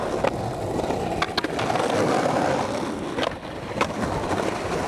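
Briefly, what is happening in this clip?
Skateboard wheels rolling on rough pavement.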